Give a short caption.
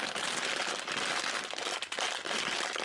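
Shiny black plastic blind bag crinkling and crackling steadily as hands crumple it and pull it open to get the vinyl mini figure out.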